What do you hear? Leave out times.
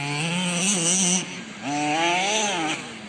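Small two-stroke engine of a nitro radio-controlled off-road car, revving up and down over and over as it is driven.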